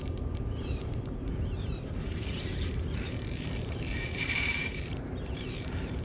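Fishing reel ratcheting in rapid clicks under the load of a hooked queenfish being fought on a light jigging rod.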